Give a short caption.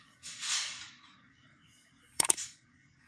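Steel table frame parts being handled.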